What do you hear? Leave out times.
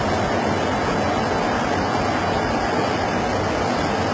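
Steady, loud rushing noise with no distinct tones.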